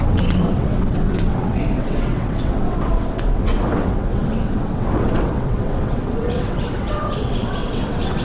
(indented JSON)
{
  "title": "Ptuj, Slovenia - with clogs, up and down the street",
  "date": "2014-07-29 19:35:00",
  "description": "street and yard ambience, walk, clogs, birds ...",
  "latitude": "46.42",
  "longitude": "15.87",
  "altitude": "228",
  "timezone": "Europe/Ljubljana"
}